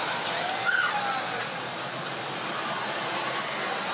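Steady rushing background noise with faint, distant voices, heard from a gondola of a moving Ferris wheel, with a short higher sound about a second in.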